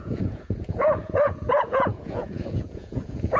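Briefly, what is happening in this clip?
A dog barking: about nine short, high barks in quick irregular bunches of two to four.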